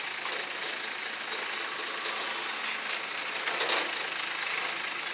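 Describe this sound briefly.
Kubota B2261 compact tractor's three-cylinder diesel engine running steadily while its front-loader rake digger works into overgrown pond ground.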